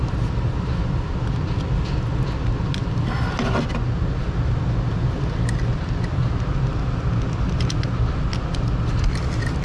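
A few small metallic clicks and taps as a screwdriver and pliers work wires onto a light switch's screw terminals, over a steady low rumble.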